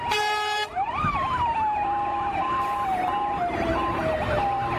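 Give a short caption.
Several fire engine sirens sounding at once from a slow-moving column of fire trucks.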